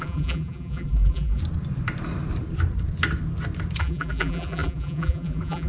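Scattered, irregular light clicks and taps of metal as the bolts of a Keeway V250's clutch slave cylinder are fitted and threaded in, over a steady low background rumble.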